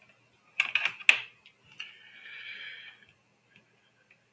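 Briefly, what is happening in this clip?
Computer keyboard and mouse clicks.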